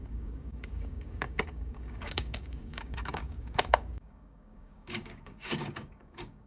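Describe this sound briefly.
A plastic DVD case being handled and snapped open, giving a run of sharp clicks and snaps. A few more clicks follow.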